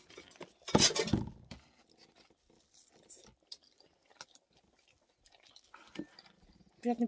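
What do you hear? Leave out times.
Close-up eating sounds: chewing and crunching of food, with small clicks of chopsticks and plastic food containers.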